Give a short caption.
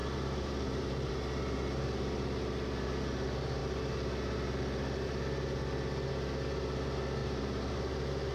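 Compact farm tractor's diesel engine running steadily under load as it drives through a flooded, muddy rice paddy, heard up close from the driver's seat.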